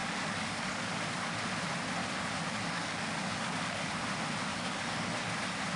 Dovestone Reservoir, Oldham, UK - Flowing water
Zoom H1 - Water flowing down a stone chute into the main reservoir
England, United Kingdom, June 2021